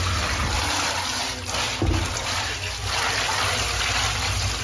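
Water pouring steadily into a shallow pool lined with a plastic sheet, rushing and splashing as it fills.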